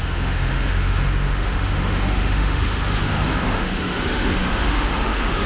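Street traffic, with a motor vehicle's engine running close by as a low, steady hum over a wash of road noise.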